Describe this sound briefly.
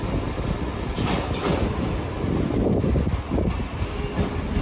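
Class 158 diesel multiple unit departing and moving away: a low engine and running rumble with a series of sharp clicks and knocks from the wheels.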